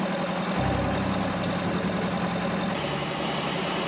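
Heavy vehicle engine idling steadily with a low rumble that comes in about a second in.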